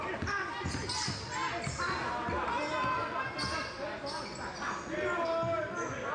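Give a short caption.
A basketball bouncing repeatedly on a hardwood gym floor during live play, with voices calling out on and around the court.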